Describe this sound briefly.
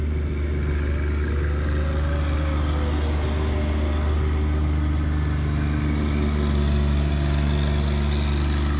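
John Deere 1025R subcompact tractor's three-cylinder diesel running steadily, its pitch rising and falling gently a couple of times.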